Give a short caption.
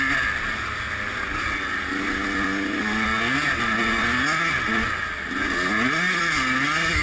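Kawasaki KX100 two-stroke dirt bike engine, heard from the rider's helmet, revving up and down over and over as the throttle opens and closes.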